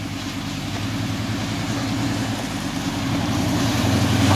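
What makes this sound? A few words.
truck engine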